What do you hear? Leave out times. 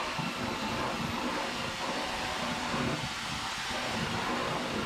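Handheld drill-driven paddle mixer churning stucco patch mix in a plastic bucket.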